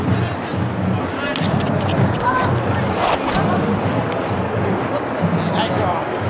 G20 protest - tent village on Bishopsgate - G20 protest - drummers, more helicopters
UK